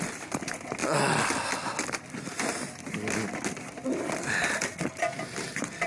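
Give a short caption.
Footsteps crunching through thin swamp ice that cracks and breaks underfoot under a person's weight.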